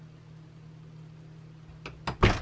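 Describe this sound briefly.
RV screen door being opened and closed by its handles: several clicks and knocks from the latch and frame.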